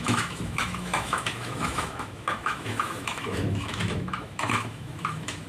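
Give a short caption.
Light, irregular clicks and taps of a small plastic bowl being tipped and knocked as chopped onion is emptied into a plastic bowl of puffed rice.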